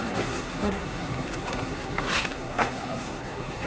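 Pizza wheel cutter rolling through a pepperoni pizza's crust, making several short scratchy crunches over a steady low background hum.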